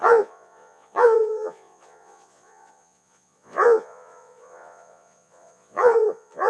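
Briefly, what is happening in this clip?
Treeing Walker coonhound baying at a hog.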